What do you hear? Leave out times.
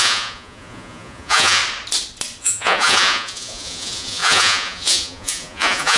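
Snow Wolf M41A pulse rifle airsoft electric gun firing 0.2 g BBs: sharp shots at irregular spacing, singly and in short strings.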